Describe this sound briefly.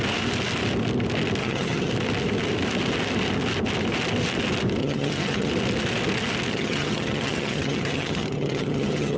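Steady heavy rain beating on a moving car's windshield and body, heard from inside the car during a thunderstorm downpour, with constant road and wind noise beneath it.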